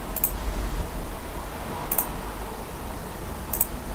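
Three faint computer mouse clicks, about a second and a half apart, over near silence.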